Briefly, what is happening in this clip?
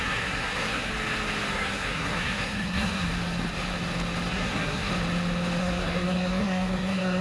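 Sportbike engine running hard at high revs, with wind rushing over the microphone.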